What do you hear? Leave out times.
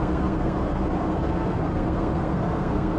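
Cabin noise inside a Boeing 777-300ER after takeoff: the steady drone of its GE90 engines and rushing air.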